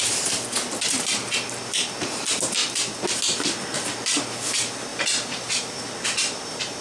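A run of sharp, irregular clicks, roughly three or four a second, starting just after the start and stopping shortly before the end.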